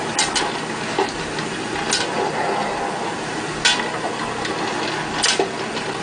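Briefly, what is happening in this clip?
Countertop popcorn popper at work.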